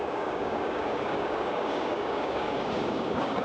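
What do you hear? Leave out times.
CNR-built Serie 200 subway train rolling into the depot tunnel, growing louder as it approaches.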